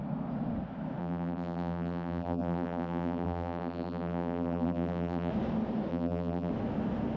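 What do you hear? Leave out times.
Toei Ōedo Line 12-000 series linear-motor subway train pulling into an underground station: a rumble of wheels and running gear that grows steadily louder as the train comes alongside.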